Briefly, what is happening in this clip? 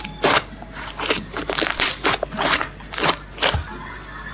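Old slime being stretched, squeezed and folded in the hands, giving a run of irregular crackles and pops.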